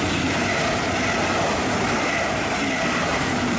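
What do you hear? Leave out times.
Double-deck regional train with an electric locomotive passing close by: loud running noise of wheels on rails that slowly fades as the train moves away.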